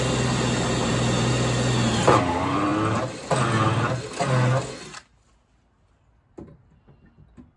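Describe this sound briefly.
Handheld electric drill running steadily, boring a bolt hole through aluminum tubing, its pitch shifting a few times as it cuts.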